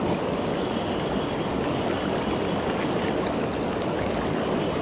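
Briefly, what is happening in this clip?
Shallow river running over and around rocks, a steady rushing flow.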